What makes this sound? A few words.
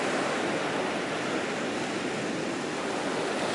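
ocean waves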